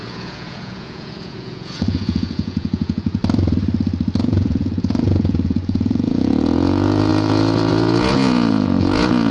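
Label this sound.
motorcycle exhaust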